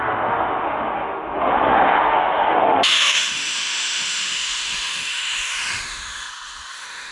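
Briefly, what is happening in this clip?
Brushless electric motor of a 3D-printed RC snowmobile whining as it is driven across the snow some way off.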